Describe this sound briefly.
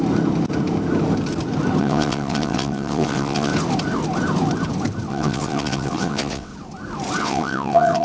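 Police cruiser siren sounding during a pursuit, heard from inside the car, its pitch sweeping up and down in wail and faster yelp cycles over engine and road noise at highway speed.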